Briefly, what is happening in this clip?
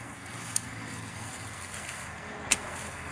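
A small hand digging tool chopping into grassy soil, giving a few sharp knocks as it strikes the ground.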